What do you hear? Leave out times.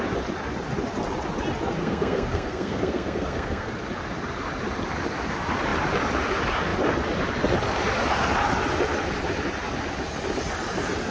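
Wind buffeting the microphone: a steady rushing noise with low rumbling gusts that swell and ease.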